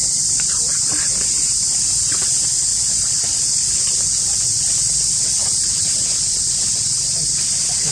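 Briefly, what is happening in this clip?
Steady high-pitched drone of an insect chorus in the surrounding forest.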